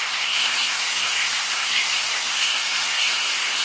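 Steady rain hiss, with faint high chirps recurring every second or so.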